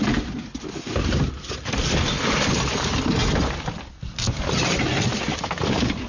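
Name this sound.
clatter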